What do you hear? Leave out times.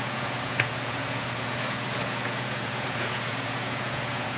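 Steady low hum and hiss of room background noise.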